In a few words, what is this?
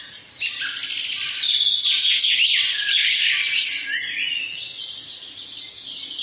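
bird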